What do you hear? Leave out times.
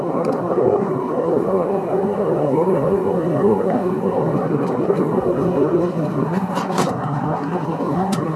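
Steady in-flight cabin noise of a Boeing 747-8: a continuous rush of air and engine hum.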